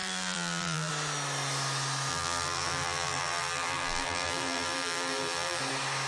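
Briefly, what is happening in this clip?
Milwaukee M18 2648-20 cordless random orbital sander switched on and running with no load: a steady motor hum and whine.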